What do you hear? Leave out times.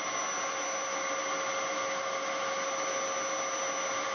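Dyson upright vacuum cleaner running at full speed: a steady motor whine over a rushing hiss.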